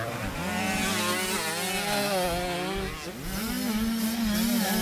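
Several small youth motocross bikes racing together, their engines revving up and down with pitches that rise and fall against one another as the riders take jumps and corners.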